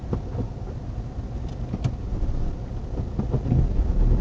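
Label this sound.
car engine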